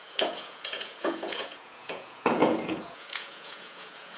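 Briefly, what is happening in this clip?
Hard PVC plastic knocking and rubbing as a homemade PVC pressure spray bottle is turned and gripped in the hands: several sharp knocks and short scrapes over a faint steady hiss.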